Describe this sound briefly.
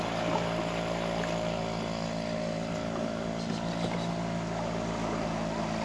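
Small boat's engine running steadily at a constant speed.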